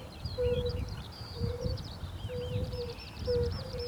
Morasko, pond near Poligonowa road - pond life and military
no idea what sort of animal makes the continuous, pulsating, whining sound. it stopped immediately as i made a step forward and got back on sounding again as i back retreated. a military helicopter mixes in later in the recording.